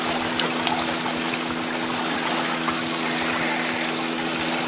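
A steady motor hum over the constant hiss of flowing stream water.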